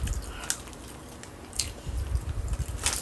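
Plastic snack bag crinkling as it is handled: a few scattered crackles, then a louder burst of crinkling near the end.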